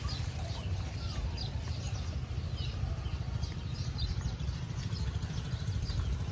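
Birds chirping all around, many short high calls overlapping, over a steady low rumble.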